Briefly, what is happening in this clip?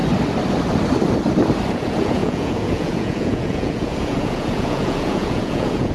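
Wind buffeting the microphone and water rushing past the hull on the open deck of a ferry under way: a steady, even rush of noise.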